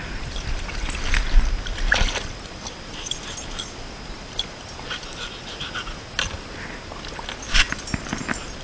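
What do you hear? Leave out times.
Dogs moving about at a plastic water tub.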